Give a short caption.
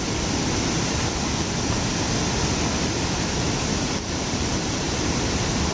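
Steady, loud rush of the Vazhachal waterfall's rapids, river water pouring and churning over broad rock ledges.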